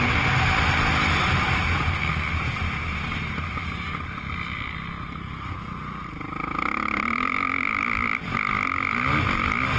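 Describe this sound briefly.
Dirt bike engine heard from the rider's helmet while riding a motocross track.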